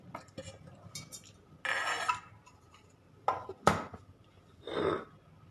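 Stainless steel kitchenware clanking and scraping: rice paste is scraped from a steel bowl into a mixer-grinder jar, with a few short scrapes and a sharp metal clank about three and a half seconds in as the lid goes onto the jar.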